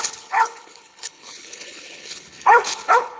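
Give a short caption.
Young squirrel dog barking treed at the base of a tree, about ten short barks in quick bursts of two or three, the bay that tells the hunter a squirrel is up that tree.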